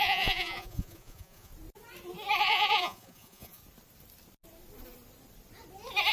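Goats bleating: three separate bleats, each under a second, with a wavering, quavering pitch, the last one starting near the end.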